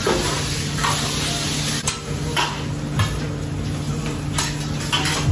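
Diced chicken sizzling on a steel flat-top hibachi griddle while a metal spatula scrapes and taps against the plate, turning it as it is par-cooked, a stroke every second or so. A steady low hum runs underneath.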